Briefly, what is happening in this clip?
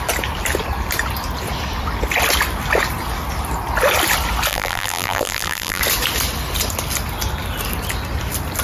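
A working cocker spaniel splashing and sloshing about in the shallows of a stream, nosing in the water: faint, irregular splashes and drips.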